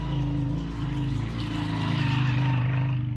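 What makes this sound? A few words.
motorcycle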